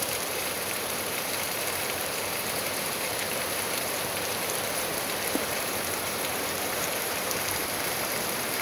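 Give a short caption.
Steady rain falling on trees and grass: an even hiss with a few louder single drips.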